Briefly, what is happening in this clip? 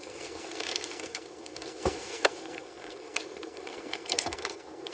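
Thin plastic bag crinkling and rustling as used takeout food containers are handled and bagged up.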